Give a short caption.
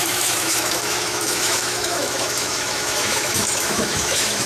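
Water trickling and splashing steadily down a cement rock-style fountain into its bowls.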